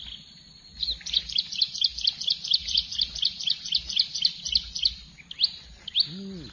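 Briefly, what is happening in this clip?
A bird singing: a few drawn-out high whistles.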